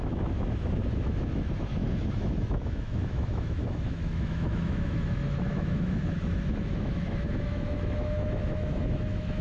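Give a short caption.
BMW S1000XR's inline-four engine running while riding, its pitch drifting gently up and down with small changes in throttle, under steady wind rush on the onboard camera's microphone.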